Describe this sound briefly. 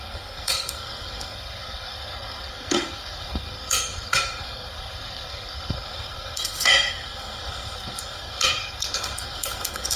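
Cheese knives and a fork being handled and set down: scattered light metal clinks and taps, a dozen or so at irregular intervals.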